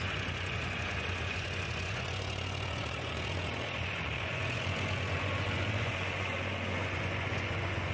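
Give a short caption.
Diesel tractor engines, a Powertrac 439 among them, running with a steady low hum as two tractors pull away with trailers loaded with crushed stone.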